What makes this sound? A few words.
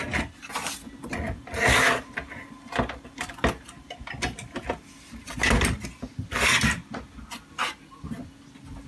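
wood handling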